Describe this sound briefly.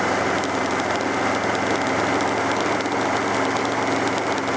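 Honda VTX 1300's V-twin engine running steadily as the motorcycle rides along, under a steady rush of wind noise.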